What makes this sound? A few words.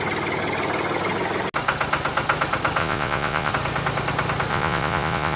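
engine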